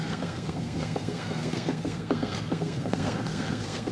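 Microfiber cloth with T-Cut rubbing back and forth on an acrylic caravan window to polish out a minor scratch, a soft, steady scrubbing, with a faint low hum underneath.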